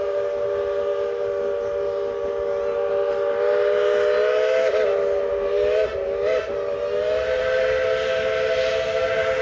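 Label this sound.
steam locomotive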